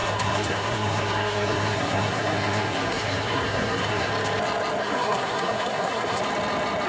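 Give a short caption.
JCB tractor powering an FAE mulcher/tiller rotor as it works soil and shreds woody debris: a loud, steady engine and rotor hum over a dense grinding noise.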